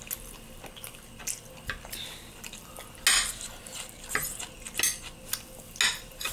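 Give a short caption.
Metal chopsticks and a spoon clinking and scraping against ceramic plates and bowls: scattered sharp clicks.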